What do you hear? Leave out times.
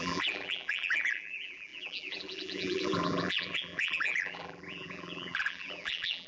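Several songbirds chirping and whistling in quick, overlapping calls, joined by a few sharp clicks.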